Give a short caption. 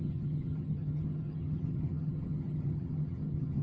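Steady, low airliner cabin noise in flight: the drone of the jet engines and rushing airflow heard from a window seat.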